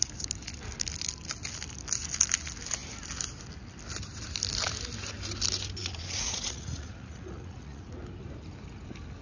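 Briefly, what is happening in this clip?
Plastic food packaging crinkling and tearing open.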